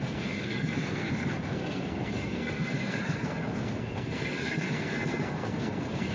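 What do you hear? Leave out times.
Freight train's container flat wagons rolling past, a loud steady rumble of steel wheels on rail with clickety-clack.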